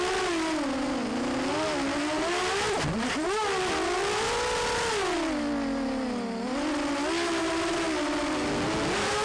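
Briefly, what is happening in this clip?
Electric motor and propeller of a radio-controlled aircraft, heard loud and close from its onboard camera, whining with a pitch that rises and falls constantly as the throttle changes, with deep dips several times.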